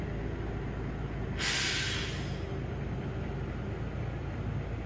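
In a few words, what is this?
diesel engine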